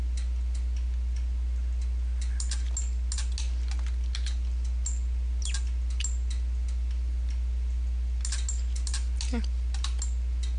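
Irregular clicks of a computer keyboard and mouse, a few at a time with short gaps, over a steady low electrical hum.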